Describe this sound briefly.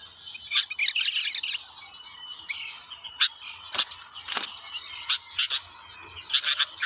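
Songbirds singing: repeated bursts of rapid, high chirping and warbling phrases with short gaps between them.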